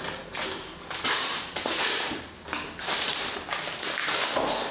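Brown kraft paper wrapping on a parcel crinkled and torn off by hand, in a string of rustles and rips of about a second each.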